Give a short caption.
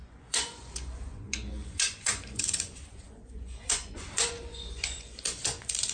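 Hand ratchet clicking and metal tool knocks as the camshaft carrier bolts on a Ford Transit diesel cylinder head are tightened down evenly.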